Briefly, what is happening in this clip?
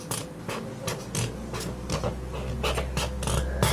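Felt-tip marker drawing on paper: many short scratchy strokes as a star is drawn.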